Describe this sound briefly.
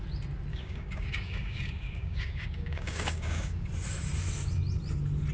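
Kittens scrabbling on a cloth in a cardboard box.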